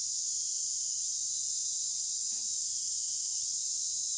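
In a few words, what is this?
insects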